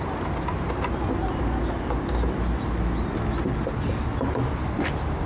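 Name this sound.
air filter housing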